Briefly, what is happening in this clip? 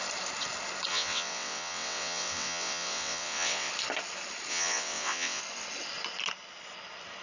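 Pickled mustard greens sizzling in a stainless frying pan over a portable gas burner, with chopsticks clicking against the pan as they are stirred.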